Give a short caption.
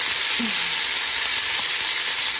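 Seasoned oxtail pieces sizzling as they sear in hot oil in a nonstick pan.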